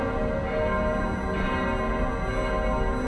Dlouhá, Praha, Czechia - (95 BI) Distant bells with RF interferences
Binaural recording of some distant bells on Sunday made from Dlouha street.
Recorded with Soundman OKM + Zoom H2n
Praha, Česko